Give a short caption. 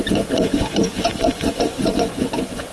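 Brayer rolled back and forth through water-based printing ink on a plastic tray, giving a rapid tacky crackle like Velcro coming apart.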